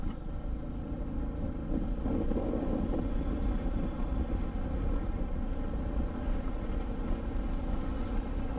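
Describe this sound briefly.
Motorcycle engine running under way.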